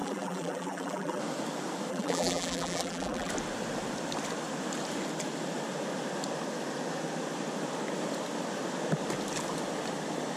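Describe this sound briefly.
Mountain river rapids rushing steadily at close range.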